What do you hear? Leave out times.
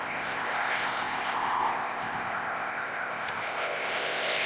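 Boeing 737-800's twin CFM56-7B turbofan engines on landing approach.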